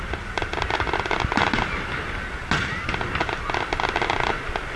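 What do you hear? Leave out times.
Aerial fireworks shells bursting overhead in an irregular series of sharp bangs, several close together at times, over a steady background hubbub.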